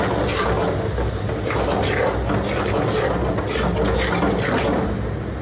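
Metal spoon stirring wet masala gravy in a metal kadhai: repeated wet sloshing and scraping strokes about twice a second, with one sharp click near the end.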